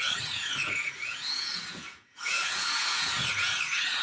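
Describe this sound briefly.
Kyosho Mini-Z radio-controlled car's small electric motor and drivetrain whining in repeated bursts, the pitch rising and falling with the throttle as the car slides on rubber tyres across a hardwood floor.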